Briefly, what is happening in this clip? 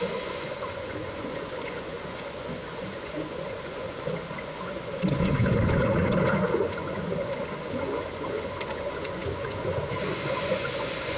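Scuba regulator exhaust bubbles heard through an underwater camera.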